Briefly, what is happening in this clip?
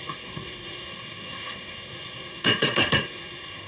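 Shelled broad beans and chopped dill sizzling as they fry in oil in a pot.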